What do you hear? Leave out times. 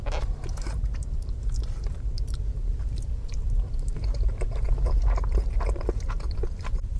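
Close-up chewing and biting of soft food, with a black plastic fork scraping and tapping in a black plastic takeout bowl. Many short clicks come throughout, over a steady low hum.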